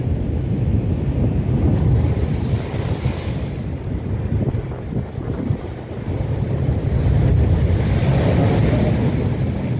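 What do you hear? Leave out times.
Storm surf whipped up by a cyclone, breaking and washing over rock boulders, with strong wind buffeting the microphone as a steady low rumble.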